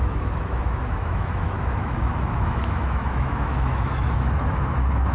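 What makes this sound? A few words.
outdoor ambience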